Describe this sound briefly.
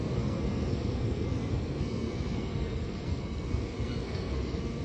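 Long rake of bogie stone hopper wagons of a freight train rolling past close by at steady speed: a continuous low rumble of wheels on rail, with faint wheel squeals now and then.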